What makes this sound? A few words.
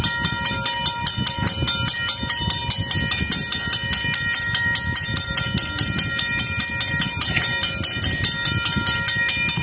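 crossing bell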